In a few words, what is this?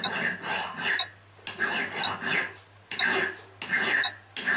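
hand file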